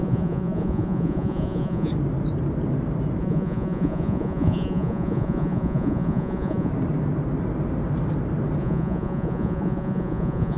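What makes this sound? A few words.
airliner cabin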